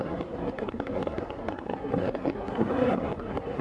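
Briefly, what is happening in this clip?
Dense, continuous popping and crackling of many fireworks and firecrackers going off across a city.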